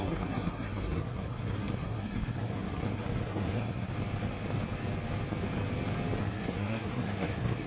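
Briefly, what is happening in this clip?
Mercury outboard on a ski race boat running flat out, with water rushing and wind buffeting the microphone.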